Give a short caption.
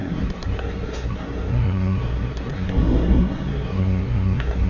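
Steady electrical mains hum with its overtones, with a few faint clicks scattered through it.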